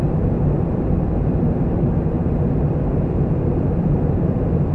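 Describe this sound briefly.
Jet airliner flying high overhead: a steady, low rumble of distant jet engines.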